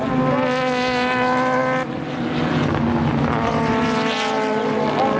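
Super GT race car engines running hard through a corner, several cars together giving a layered, steady engine note. The pitch and loudness shift abruptly about two seconds in.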